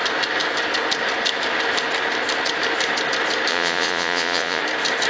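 Metal lathe running while a carbide cutter takes a facing cut on a brazed cast iron lever casting. A steady machine hum carries a rapid, even ticking, about seven or eight ticks a second, as the tool meets the uneven brazed face.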